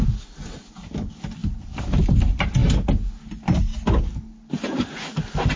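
A fabric seat cover being tugged and worked loose from a car seat's backrest and headrest: an irregular run of knocks, thumps and rustles, busiest in the middle.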